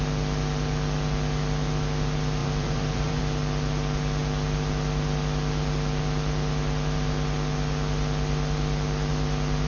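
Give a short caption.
Steady electrical mains hum, several unchanging tones over a layer of hiss.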